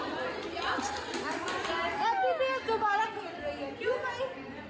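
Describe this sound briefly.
Several women's voices talking over each other in lively group chatter in a room.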